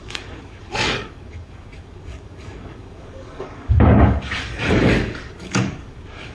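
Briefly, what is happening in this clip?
Handling noises: a few light clicks.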